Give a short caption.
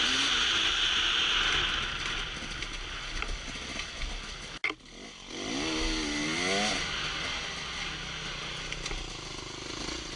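Dirt bike engine heard from the rider's own bike, revving up and down through the gears in repeated rising sweeps on a trail ride.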